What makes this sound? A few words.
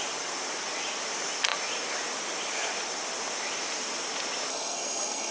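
taps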